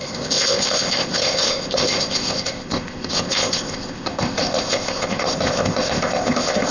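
A utensil stirring batter in a bowl, tapping and clinking irregularly against the bowl: flour being mixed into sweetened water for kutsinta batter.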